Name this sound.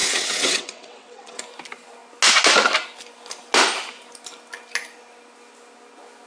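impact wrench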